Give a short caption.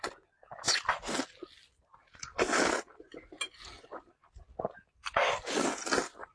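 A person slurping fried instant noodles off chopsticks.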